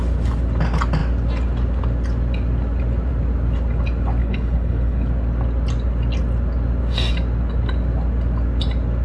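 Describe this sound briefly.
A man chewing a mouthful of hamburger: faint, scattered wet clicks and smacks of eating over a steady low hum in the room.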